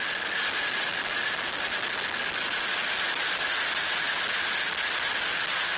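Flexwing microlight trike in cruise flight: loud, steady engine-and-propeller noise mixed with rushing wind, with a constant high whine over it.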